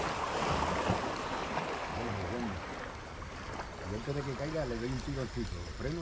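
Steady rush of sea water, with a man's voice talking indistinctly from about two seconds in.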